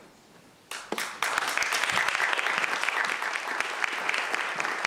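Audience applauding: a few claps about a second in, swelling quickly into steady applause from many people.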